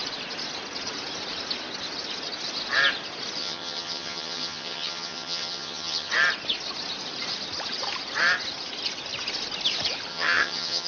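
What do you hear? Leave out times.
Outdoor bird calls.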